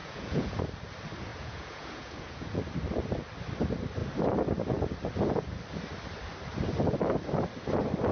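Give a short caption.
Ocean surf breaking on a rocky shore, a continuous wash, with wind buffeting the microphone in gusts.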